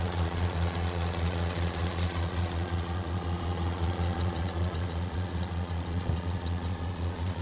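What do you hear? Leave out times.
Kubota R1-551 rice combine harvester running steadily at working speed as it cuts rice: a loud diesel engine with a low, even pulsing throb under dense machine noise.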